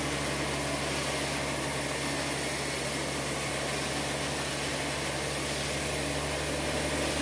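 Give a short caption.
Large band sawmill running steadily with a constant low drive hum while a heavy timber beam is fed through its blade.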